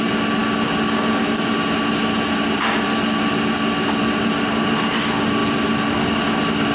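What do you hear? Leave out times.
A steady hum of several constant tones over faint background noise, with a few light clicks scattered through it.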